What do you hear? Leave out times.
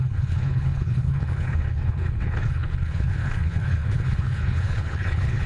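Rally car driven flat out on a wet stage, its engine running hard under load, the note rising and falling with gear changes, over heavy wind and road noise on an outside-mounted camera. Scattered ticks of spray and grit against the car run through it.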